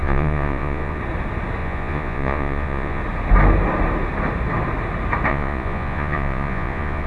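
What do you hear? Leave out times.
Semi-truck's diesel engine and road noise heard steadily from inside the cab, with a handful of thumps and knocks.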